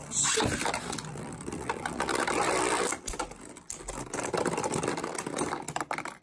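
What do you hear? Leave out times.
Beyblade Burst spinning tops launched into a plastic stadium, whirring and scraping on the plastic floor and clashing against each other and the walls with rapid clicks and knocks.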